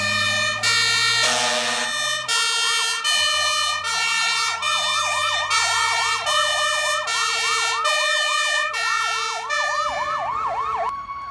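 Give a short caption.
Fire truck sirens.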